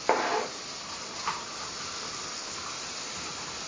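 Chopped onion and garlic sizzling steadily in a hot frying pan as they brown, with one spatula scrape near the start and a light click about one and a half seconds in.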